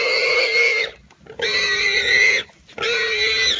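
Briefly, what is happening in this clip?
A prey animal screaming in distress as African wild dogs attack it.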